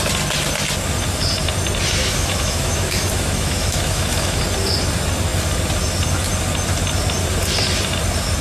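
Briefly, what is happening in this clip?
Intermittent rustling and crackling of green banana-plant strips being handled and woven by hand.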